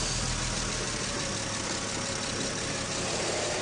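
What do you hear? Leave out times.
2005 Porsche 911 Carrera 4S's 3.6-litre flat-six engine running at a steady idle, heard close at the open engine bay.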